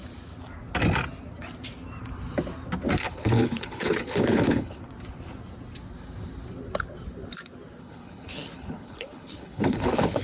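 Irregular knocks, bumps and rattles of fishing gear and a handheld phone being moved about in a small plastic boat, with a cluster of louder clattering about three to five seconds in and a sharp click near the end.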